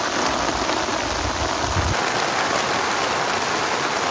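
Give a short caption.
Heavy rain pouring down, a steady dense hiss.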